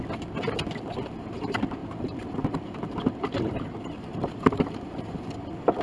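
Irregular wooden clicks and knocks from hands fitting wedges and clamps against the ribs of an upright piano's soundboard, with a few sharper knocks about four and a half and five and a half seconds in.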